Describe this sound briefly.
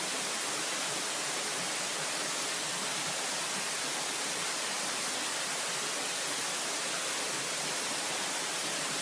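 Small waterfall pouring from a rock overhang into a shallow pool, a steady, even rush of falling water with a strong hiss and no change throughout.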